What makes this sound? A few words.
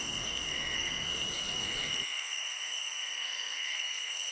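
insects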